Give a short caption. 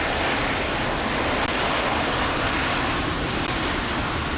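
RS-25 liquid-hydrogen/liquid-oxygen rocket engine firing continuously during a ground hot-fire test: a steady, even rushing noise with no distinct tones and no change in level.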